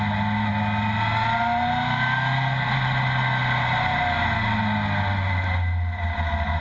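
Sport motorcycle engine running under way, its pitch rising and falling several times as the throttle is opened and closed.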